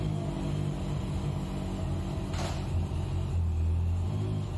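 Honda CBR650F's inline-four engine running at idle just after being started, a steady note.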